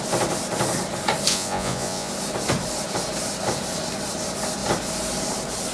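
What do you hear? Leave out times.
Whiteboard eraser rubbing across a dry-erase board, a continuous scrubbing made of many short back-and-forth strokes as the board is wiped clean.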